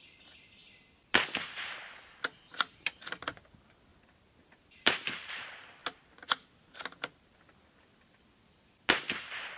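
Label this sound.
rifle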